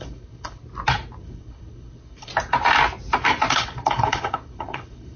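Small hard objects clicking and clattering as they are moved about and set down on a mirrored glass tray and glass tabletop. A few separate light clicks come in the first second or so, then a quick run of clatter from about two and a half to four and a half seconds in.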